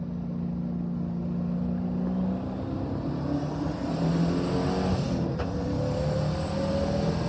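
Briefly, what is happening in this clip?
Twin-turbo LSX V8 car running at racing speed, its engine pitch climbing and falling again several times as it accelerates and slows.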